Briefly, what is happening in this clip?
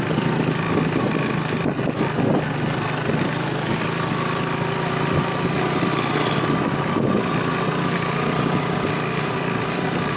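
Motorcycle engine running steadily at low speed, with scattered knocks and jolts from a rough dirt road.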